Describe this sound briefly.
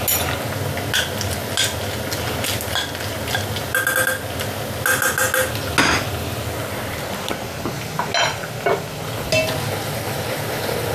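Metal utensils clinking and tapping against pots and pans over a steady sizzle of frying.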